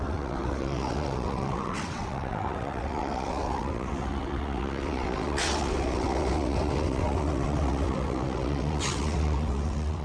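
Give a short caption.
Road traffic on a roadside with a heavy truck, a concrete mixer truck, going by.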